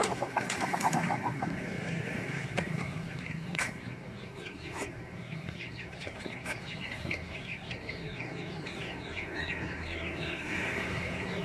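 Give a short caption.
Wild chicken clucking.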